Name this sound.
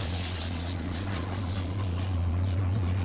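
dog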